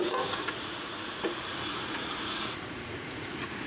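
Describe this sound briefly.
A few light metal clinks and taps of a hand tool against the alternator's mounting hardware as it is bolted onto the engine.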